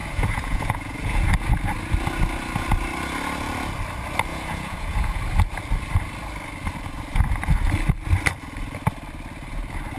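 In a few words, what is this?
dirt bike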